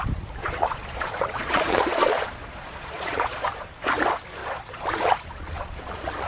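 Shallow surf washing and splashing in uneven surges, as a seal moves through the water's edge.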